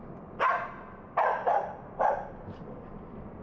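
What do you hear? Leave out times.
Dog barking.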